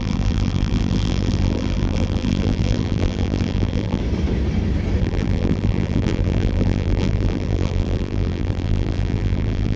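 BNSF freight train with diesel locomotives passing close by: a steady, loud low rumble with the clickety-clack of wheels over the rail joints.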